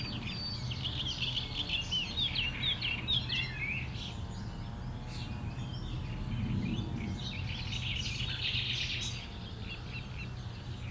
plage de Chatillon, Chindrieux, France - Locustelle tachetée .
Dans la roselière de la plage de Châtillon au Nord du lac du Bourget, une rare locustelle tachetée, rossignol, rousserole turdoïde, fauvette...